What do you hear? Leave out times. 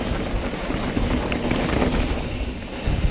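Mountain bike climbing a dirt trail: tyres rolling over dirt and rocks, with irregular knocks and rattles from the bike over a steady rushing noise.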